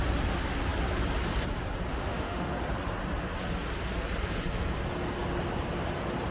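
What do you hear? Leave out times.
A passenger boat under way: a steady engine rumble mixed with water rushing along the hull and in the wake, and wind on the microphone.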